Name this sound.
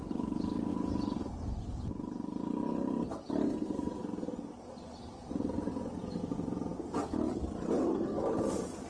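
tiger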